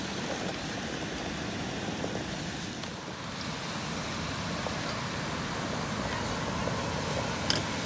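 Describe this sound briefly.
Electric RC rock crawler grinding slowly up sand and rock.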